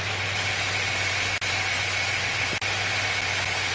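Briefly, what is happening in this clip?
Plymouth 318 polyspherical ("Poly") V8 idling steadily, freshly rebuilt with pistons .060 oversize and running after the build.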